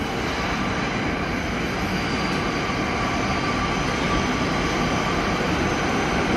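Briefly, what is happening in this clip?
R62A subway train on the (1) line pulling into the station, its rumble growing steadily louder as it approaches and rolls along the platform.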